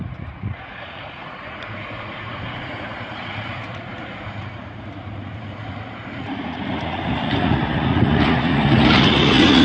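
A double-decker bus approaching and passing close by, its engine and tyres growing steadily louder to a peak near the end. A couple of low thuds come just after the start.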